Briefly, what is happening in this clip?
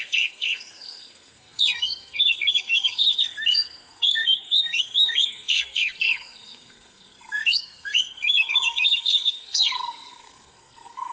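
Oriental magpie-robin singing.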